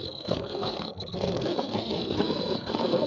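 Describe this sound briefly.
Automatic tie-on flat mask welding machine running with its conveyor: a steady, dense mechanical clatter with a constant high whine over it.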